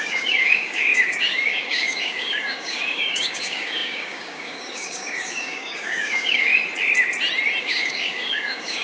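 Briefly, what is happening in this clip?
Many small birds chirping and calling at once, a dense chorus of short, quick chirps and pitch glides over a faint hiss.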